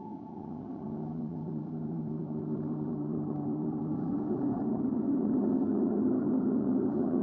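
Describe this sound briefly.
Giant suspended gong played continuously.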